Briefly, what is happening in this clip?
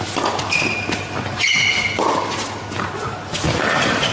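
Tennis rally on an indoor hard court: racket strikes and ball bounces, mixed with short squeaks of shoes on the court surface, echoing in a large hall.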